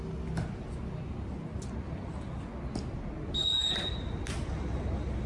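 Referee's whistle blown once, a short shrill blast about halfway through, over voices from the crowd and a few sharp hits of a volleyball.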